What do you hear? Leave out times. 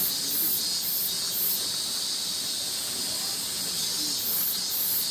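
A chorus of cicadas singing: a steady, high-pitched buzz.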